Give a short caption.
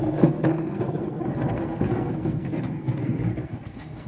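A motor vehicle's engine running steadily close by.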